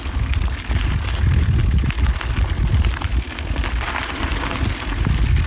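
Handcycle rolling along a mountain-bike trail: a continuous low rumble with many small, irregular clicks and rattles from the ride over the trail surface.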